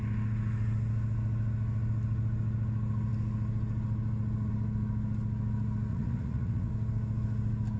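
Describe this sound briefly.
A lobster boat's engine running with a steady low drone that never changes pitch.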